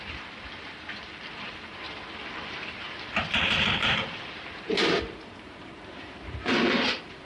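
Metal cooking pots and lids being handled on a wood-fired hearth stove. There is a rattling clatter about three seconds in, then two sharp clanks over a faint, steady crackling hiss.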